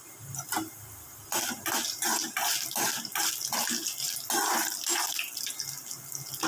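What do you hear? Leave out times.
Steel spoon scraping and clinking against a metal kadai while stirring chana dal and dried red chillies frying in a little hot oil, with a light crackle.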